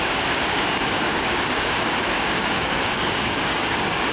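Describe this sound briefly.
Snoqualmie Falls: a large waterfall in heavy flow, giving a steady, unbroken rush of falling water.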